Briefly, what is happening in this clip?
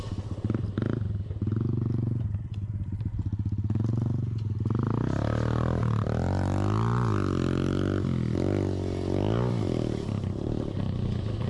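Gas dirt bike engine running.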